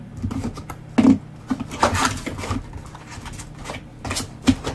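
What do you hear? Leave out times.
A cardboard trading-card box being opened and emptied by hand: the flap torn open, foil card packs rustling and crinkling as they are pulled out and stacked, with scattered sharp taps as they are set down on a table.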